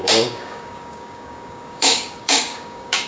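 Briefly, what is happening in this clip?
Torque wrench clicking sharply, about ten separate clicks at irregular intervals, as cylinder head bolts are tightened to the first-stage torque of 50 newton metres; each click is the wrench signalling that a bolt has reached the set torque.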